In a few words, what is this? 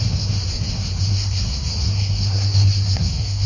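insects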